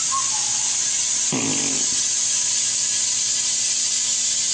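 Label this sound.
compressed air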